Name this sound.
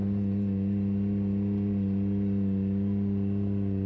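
vehicle engine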